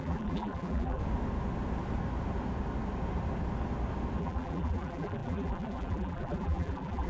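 Steady low room hum and hiss with no distinct sound events; the soft seedling plugs being set into the plastic holder make no clear sound.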